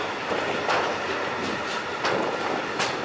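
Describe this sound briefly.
Intermodal freight train of pocket wagons loaded with lorry semitrailers rolling past close by. A steady rumble of steel wheels on rail is broken by sharp wheel clacks, often in quick pairs.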